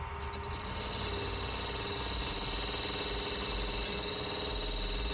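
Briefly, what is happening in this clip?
Wood lathe spinning a desert ironwood burl ring blank while a carbide cutter scrapes out its bore, a steady hissing scrape as the inside diameter is widened to fit the ring core.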